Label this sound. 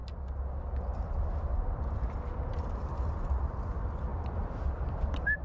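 whistle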